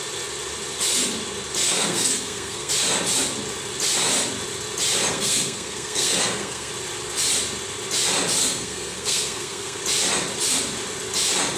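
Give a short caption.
10 kVA spot welding machine making test welds.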